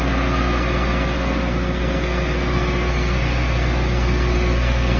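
MQ Power WhisperWatt 25 kW diesel generator running steadily with an even, low engine hum.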